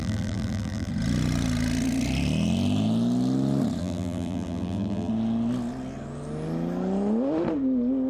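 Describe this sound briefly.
A Mercedes-Benz V-Class van with a swapped 4.0-litre V8 biturbo AMG engine and a Porsche 911 launching side by side from a standing drag-race start.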